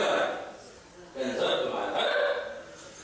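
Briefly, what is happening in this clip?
A man preaching in Amharic into a microphone: two short spoken phrases with brief pauses between them.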